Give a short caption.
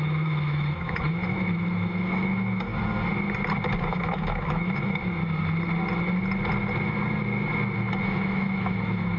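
Off-road vehicle's engine running hard while driving over sand dunes, its pitch rising and falling with the throttle and gear changes.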